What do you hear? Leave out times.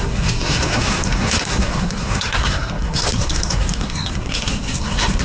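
A boat motor running steadily at slow trolling speed, with water splashing and trickling along the hull and scattered knocks and clicks of handling on deck.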